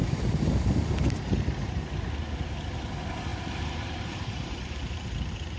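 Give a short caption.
A fishing boat's engine running steadily offshore, with surf breaking on the beach.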